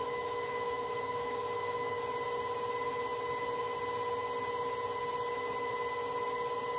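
Electric stand mixer running at one steady speed, its motor giving a steady whine while it beats peanut butter cookie batter with eggs, sugars and vanilla in a glass bowl.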